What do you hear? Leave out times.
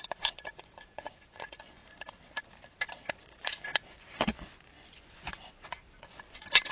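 Hands handling lamp parts on a wooden workbench.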